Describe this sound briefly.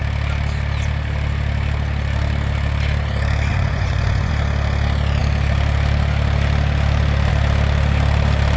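Mahindra 265 DI tractor's three-cylinder diesel engine running steadily as it pulls a cultivator through ploughed soil.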